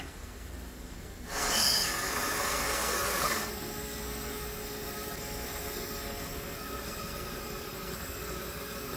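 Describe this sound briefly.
Summit Smartcut 24-4 x 80 Series II CNC combination lathe starting up: a few clicks.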